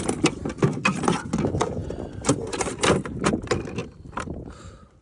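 Handling noise: irregular knocks, clatters and rubbing as a carp is laid and shifted on a measuring board on a boat's plastic deck. The knocks thin out near the end, with one last sharp click.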